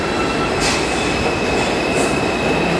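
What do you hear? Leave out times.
R142 subway train accelerating out of a station: steady rumble and rattle of steel wheels on rail.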